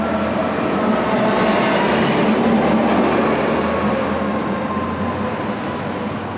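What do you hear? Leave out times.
A 2014 KME Severe Service fire engine's siren.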